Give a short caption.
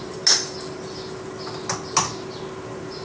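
Sharp clicks and knocks of JetBoil stove parts being handled and fitted together: gas canister, burner and cup.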